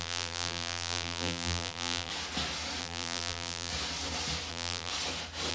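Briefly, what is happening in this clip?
A soapy sponge scrubbing a black plastic garbage can: fast, even back-and-forth scrubbing strokes.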